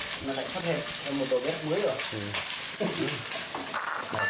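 Meat sizzling and spitting fat over a charcoal grill, a steady crackling hiss, with indistinct voices talking over it.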